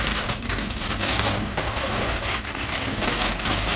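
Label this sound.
plastic bag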